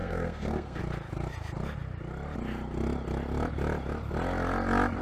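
Honda Monkey 125's single-cylinder four-stroke engine pulling through a deep muddy rut, its note rising and falling with the throttle.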